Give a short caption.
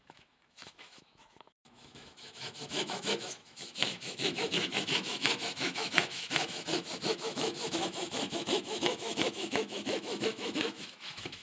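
Hand saw sawing with quick back-and-forth strokes.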